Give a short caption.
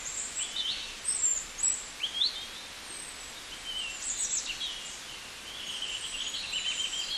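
Many small birds chirping and twittering in an evening chorus: dense, overlapping high chirps and short trills, over a faint steady hiss.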